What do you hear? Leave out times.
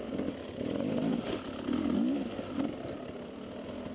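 KTM 300 EXC two-stroke single-cylinder enduro engine revving up and down as the bike is ridden over rough ground, with clattering knocks from the bike over rocks.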